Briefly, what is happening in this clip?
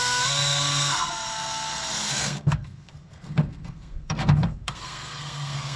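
DeWalt cordless drill driving screws through the 7-pin outlet's mounting plate into the truck bed's sheet metal, in three runs.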